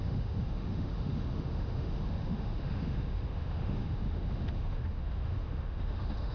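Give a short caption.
Car driving along a road: a steady low rumble of engine and road noise with wind buffeting the microphone.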